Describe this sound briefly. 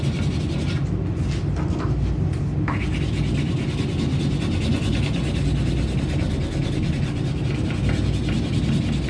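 Orange crayon scribbled back and forth over a strip of card laid on a table: a steady, scratchy rubbing, with a few light clicks.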